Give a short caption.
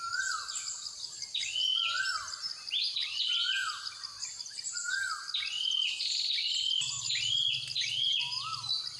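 Birds calling over a steady insect drone.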